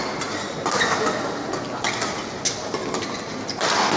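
Badminton rally: several sharp racket strikes on the shuttlecock, spaced about a second or more apart, over a low background hum of the hall.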